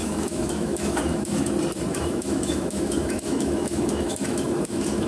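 Metal planer running, its drive humming steadily with repeated metallic clicks and knocks as the table traverses, just as the tool starts to bite on a flame-cut steel bar.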